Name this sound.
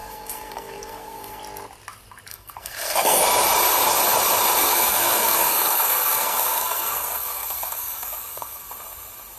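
coffee machine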